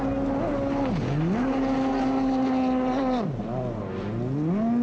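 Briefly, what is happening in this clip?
Stand-up jet ski engine revving hard through buoy turns.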